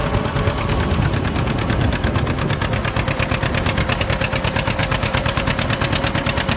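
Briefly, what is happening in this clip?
John Deere B's two-cylinder engine popping steadily as the tractor drives along.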